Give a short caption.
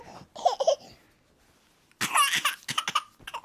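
A young child's voice in short, high-pitched vocal outbursts.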